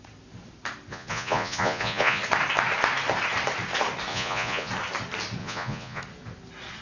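Audience applauding after a spoken-word poem. The clapping starts about a second in, builds quickly, then thins out and dies away near the end.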